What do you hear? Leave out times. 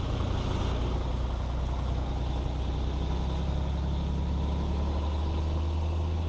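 Cessna 182S's six-cylinder Lycoming IO-540 engine and propeller, heard inside the cockpit.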